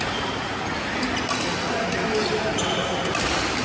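Badminton rackets striking a shuttlecock: several sharp clicks from play on the courts, with one louder, nearer hit about three seconds in. The hall's background hum and voices run underneath.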